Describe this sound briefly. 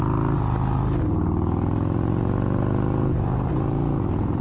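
Harley-Davidson Milwaukee-Eight V-twin pulling away from a stop on its Rekluse automatic clutch.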